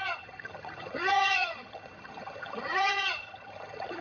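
A goat bleating three times, about a second and a half apart, each call rising then falling in pitch.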